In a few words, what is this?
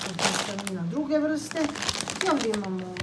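plastic packaging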